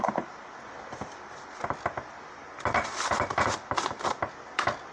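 Short clicks, taps and scrapes of a spoon and containers being handled while a baking soda and coconut oil paste is measured out, coming in scattered small clusters and busiest from about three seconds in.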